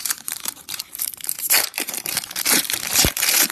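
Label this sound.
card pack wrapper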